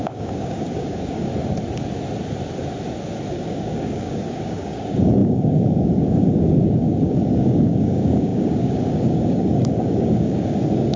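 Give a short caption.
Thunder rumbling in long rolls over a steady wash of rain.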